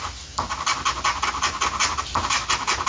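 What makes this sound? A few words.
scratch-off ticket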